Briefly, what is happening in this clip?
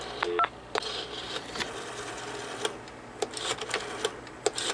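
RadioShack 43-326D rotary dial telephone being dialed, heard through its handset.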